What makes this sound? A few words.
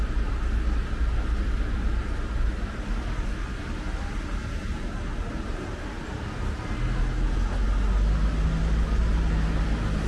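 car engine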